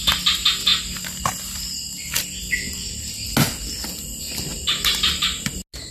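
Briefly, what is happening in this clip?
A steady high drone of forest insects, with scattered sharp knocks and clicks from something being handled.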